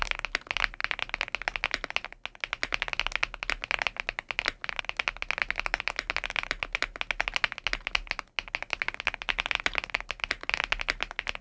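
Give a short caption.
Fast, continuous typing on an Epomaker V75 Plus gasket-mount mechanical keyboard with a PC plate, full foam, HMX Wave switches and GMK Hamong keycaps, wired to a wireless dongle. A dense, steady stream of key clacks with only a few brief pauses.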